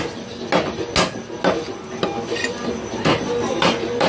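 Heavy butcher's cleaver chopping rooster meat and bone on a wooden log chopping block: about seven sharp chops at uneven spacing, with a pause of about a second and a half in the middle.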